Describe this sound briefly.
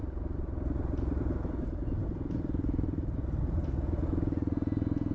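Bajaj Pulsar NS200's single-cylinder engine running steadily under the rider, with a steady rush of wind and road noise.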